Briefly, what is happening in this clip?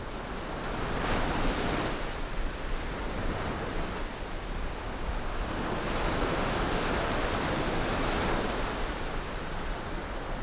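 Sea surf on a beach.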